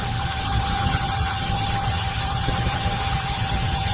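Room tone: a steady hiss with a low hum and a faint, thin steady whine underneath, with no distinct sounds.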